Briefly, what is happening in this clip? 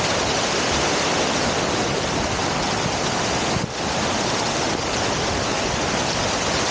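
Water pouring over a curved check dam's spillway and crashing onto the rocks at its foot.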